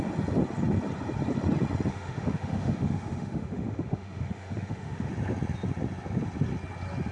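Diesel engine of a Hitachi wheeled excavator running under load as it digs sand and swings its boom, with wind rumbling on the microphone.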